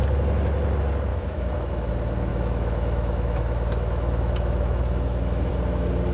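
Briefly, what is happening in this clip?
Piston engine and propeller of a high-wing single-engine light aircraft running, heard from inside the cabin.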